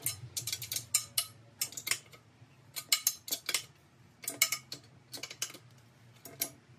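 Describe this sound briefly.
Steel hex key clinking and tapping against the small rim bolts and aluminium barrel of a three-piece wheel as it is fitted and turned on bolt after bolt, in quick irregular clusters of metallic clicks.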